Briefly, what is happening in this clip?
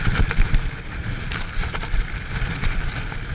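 Giant mountain bike riding fast down a dirt trail: tyres rumbling over the ground with frequent sharp knocks and rattles as the bike hits bumps.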